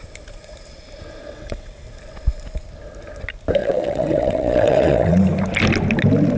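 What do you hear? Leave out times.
Muffled underwater noise through an underwater camera's housing.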